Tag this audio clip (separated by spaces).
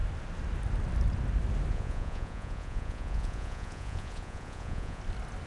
Monotonous Traffic Water Wind